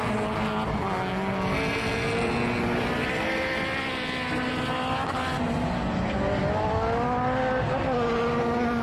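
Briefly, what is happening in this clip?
Several race car engines revving hard and changing gear together, their notes rising and falling over one another as a pack of touring cars races on a dirt track.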